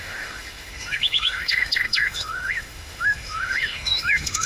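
Several songbirds chirping and calling: a busy, overlapping run of short rising chirps and quick sharp high notes.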